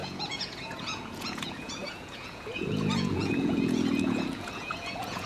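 American alligator bellowing: a low bellow of nearly two seconds starting about two and a half seconds in, with a louder one beginning at the very end. It is the bellowing display that settles which alligators are strongest. Many small chirping calls run underneath.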